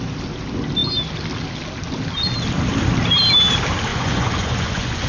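Sea water splashing and rushing around a flock of scoters and gulls on a bay, with three short high calls from the birds.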